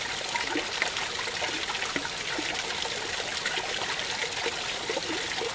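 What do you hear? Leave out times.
A small forest creek trickling and splashing over a low cascade, a steady rush of water with many small gurgles throughout.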